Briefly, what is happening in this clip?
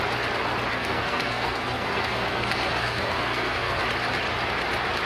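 Lionel O-gauge tank cars rolling steadily along toy train track: a continuous rumble of metal wheels on the rails with faint scattered clicks, over a low steady hum.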